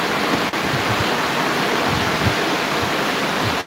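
Steady hiss of room noise picked up by a live-stream microphone, with a brief faint bump just before the end.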